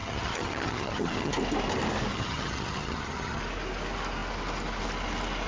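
Collection truck engine running steadily, with a burst of clattering and thuds about half a second in as yard waste goes into the truck's rear hopper.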